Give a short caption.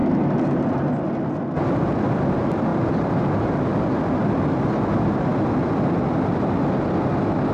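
Steady in-flight cabin noise of an airliner at cruise: a constant drone of engines and rushing air, with a low hum underneath.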